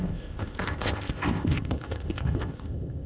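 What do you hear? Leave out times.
Handling noise on a plastic kayak deck: a run of clicks and knocks as fishing gear is moved and a caught fish is unhooked with pliers, over a low rumble of wind on the microphone.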